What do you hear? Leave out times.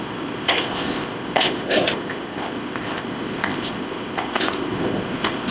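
A metal spoon scraping and tapping inside a stainless-steel mixer-grinder jar.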